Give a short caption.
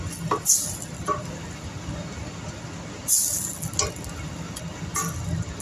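Wooden spoon stirring thick, chunky tomato sauce with vegetables in a stainless steel pan, with several sharp knocks and scrapes as the spoon hits the pan.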